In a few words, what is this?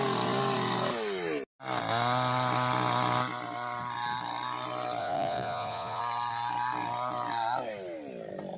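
chainsaw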